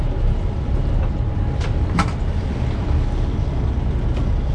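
Steady low rumble of a sportfishing boat's engines running, with two short sharp knocks about two seconds in.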